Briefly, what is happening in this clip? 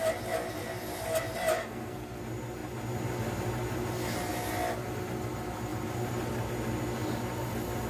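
Wood lathe running with a steady motor hum as it spins a resin pen blank.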